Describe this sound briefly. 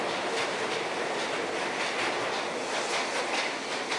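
R68 subway train departing an underground station and running past at speed. Its wheels make a steady rumble and clatter over the rail joints, with some wheel squeal.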